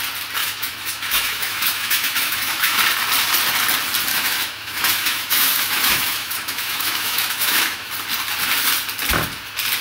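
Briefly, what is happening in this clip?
Brown kraft packing paper crinkling and rustling as hands unwrap it from around a basketball: an unbroken run of papery crackles with a few louder crackles scattered through.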